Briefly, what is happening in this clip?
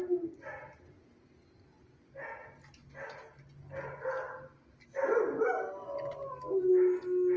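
Shelter dogs howling and barking in the kennels: three long howls that each start a little higher and settle, with runs of quick barks in between.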